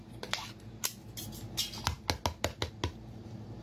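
Clear plastic food container crinkling and clicking as it is gripped, squeezed and tipped over: a run of sharp, irregular crackles, thickest in the middle.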